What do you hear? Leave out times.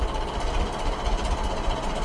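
Low, irregular background rumble with a faint steady hum under it and no distinct events.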